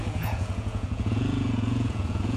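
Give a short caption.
Dirt bike engine running as the bike picks its way down a rough trail, its revs stepping up and down with the throttle and dropping briefly a few times. Occasional knocks from the bike over rough ground.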